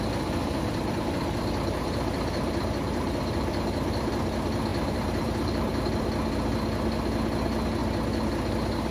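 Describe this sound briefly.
Scania tipper truck's diesel engine running steadily at idle while its hydraulics raise the tipper body.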